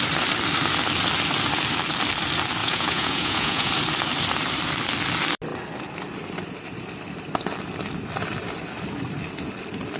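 Pieces of elk heart frying in a pan, a loud, dense sizzle. About five and a half seconds in it drops suddenly to a much quieter, thinner sizzle.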